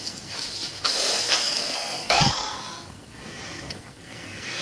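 Breath blown through a drinking straw into a blob of slime to inflate it: breathy puffs of air, with a short, sharper puff just over two seconds in.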